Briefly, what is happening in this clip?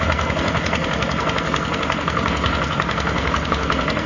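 Kubota tractor's diesel engine running steadily at a constant speed.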